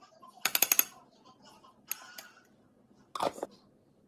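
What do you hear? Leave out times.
Metal spoon stirring a thick chili and soy seasoning sauce in a small ceramic bowl: a few separate clinks.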